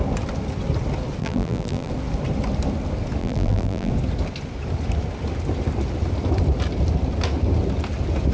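Thunderstorm: rain falling, with scattered drops ticking close by over a low, continuous rumble of thunder.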